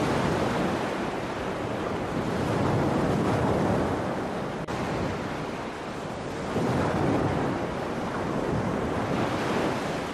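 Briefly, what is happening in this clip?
Ocean surf.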